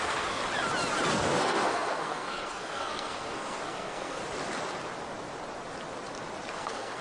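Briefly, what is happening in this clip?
Sea waves washing ashore: steady surf noise.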